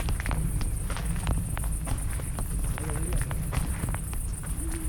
sonopoetic path, Maribor, Slovenia - walking, earings touching microphone wires
summer night in the park
July 2015